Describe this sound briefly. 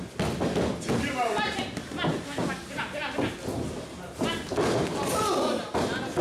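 Bodies hitting a wrestling ring's mat, repeated thuds and slams, over near-constant voices.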